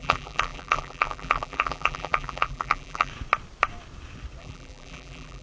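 One person clapping close to the microphone, about fifteen claps over four seconds at an even pace, then stopping.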